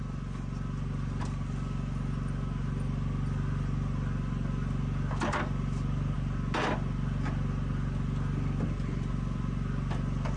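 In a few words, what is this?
impact driver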